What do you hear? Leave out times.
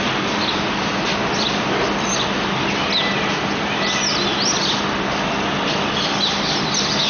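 A flock of baya weavers chirping: many short, high chirps and chattering calls, busier in a few clusters, over steady background noise.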